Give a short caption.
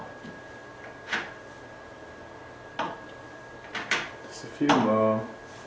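Clear acrylic stamping block tapped on an ink pad and pressed down onto card on a tabletop.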